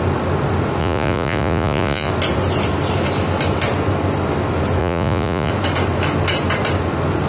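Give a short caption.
Scattered light clicks and taps of plastic and metal fan parts being handled and fitted together on a standing fan's motor head and wire grille.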